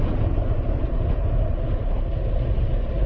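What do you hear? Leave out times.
Ride noise from a bicycle on a paved street: steady wind on the bike-mounted microphone and low tyre-and-frame rumble, with a few sharp clicks.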